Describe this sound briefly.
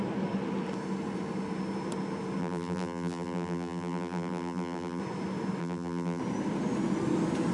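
Boeing 737-800's CFM56-7B turbofan engines heard from inside the cabin: a steady hum while lining up.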